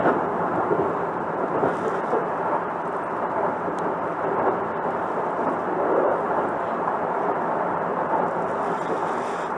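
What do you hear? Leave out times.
Hankyu Kobe Line train standing at a station platform with its doors open: a steady hum and hiss from the stopped train and the platform.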